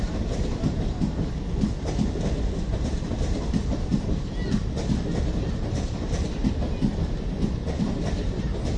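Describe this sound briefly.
Passenger coaches of an Indian Railways train rolling past on the track: a steady rumble with a clickety-clack of wheels crossing rail joints.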